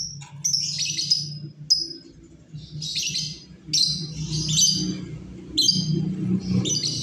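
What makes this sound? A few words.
lovebird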